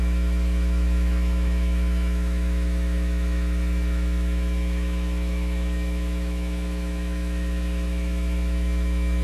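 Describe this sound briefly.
Steady electrical mains hum with a stack of buzzing overtones, carried on the audio feed with nothing else over it.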